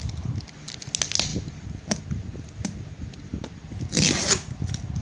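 A small knife blade cutting and scraping through the plastic wrapping on a white box, with scattered ticks and crackles, then two louder scratchy rips of the plastic, one about four seconds in and one near the end.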